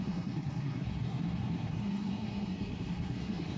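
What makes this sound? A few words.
truck engine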